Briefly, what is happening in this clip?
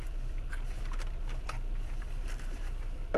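Crinkling, crackling and scraping of a fried-chicken takeout meal being handled in the lap, in short bursts.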